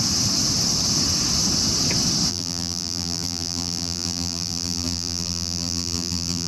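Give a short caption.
A steady, high-pitched chorus of insects chirring, dense and even throughout.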